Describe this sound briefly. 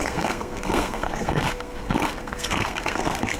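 Shaved ice dusted with matcha powder being bitten and chewed close to a clip-on microphone.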